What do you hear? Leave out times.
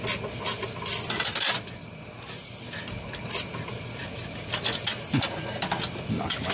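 Hand ratchet turning out a power steering rack mounting bolt.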